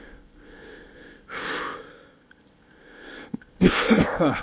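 A person's breathy vocal sounds: a short breath about one and a half seconds in, then a sudden loud vocal burst with falling pitch near the end.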